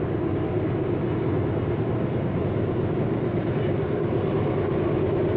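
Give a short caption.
BNSF GE C44-9W diesel locomotives working hard, pulling a freight train up a steep mountain grade: a steady engine drone that grows gradually louder as the train approaches.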